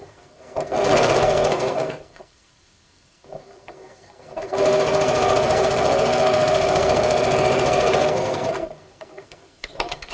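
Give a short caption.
Janome Memory Craft computerized sewing machine stitching a seam in three runs.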